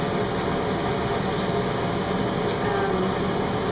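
Steady background noise, an even hum and hiss like a running fan, with one faint click a little under three seconds in.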